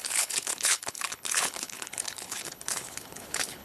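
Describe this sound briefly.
Foil trading-card pack being torn open and crinkled by hand.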